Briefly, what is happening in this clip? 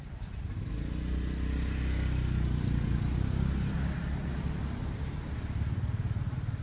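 A motor vehicle's engine passing.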